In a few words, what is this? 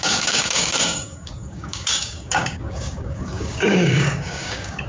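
motor housing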